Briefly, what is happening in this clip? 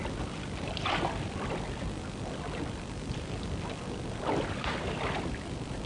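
Water splashing and lapping around a gondola as it is rowed along a canal, a few louder splashes standing out over a steady low rushing noise.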